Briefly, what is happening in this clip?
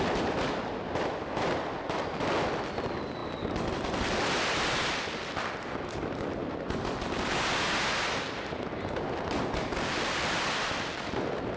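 Fireworks going off at close range: a dense, unbroken run of launch thumps and shell bursts.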